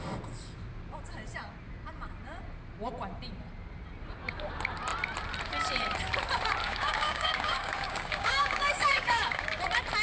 Opposition to nuclear power
Binaural recordings